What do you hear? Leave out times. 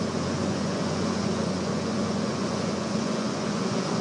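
Cessna 208B Grand Caravan's single PT6A turboprop engine and propeller droning steadily, heard inside the cockpit during the landing approach.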